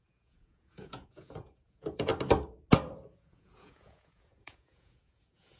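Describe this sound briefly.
Plastic lint filter of a washing machine's drain pump being pushed back into its housing and twisted home, the plastic scraping and rubbing in bouts.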